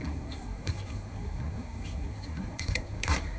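A few scattered clicks from a computer keyboard and mouse, the loudest about three seconds in, over a faint low hum.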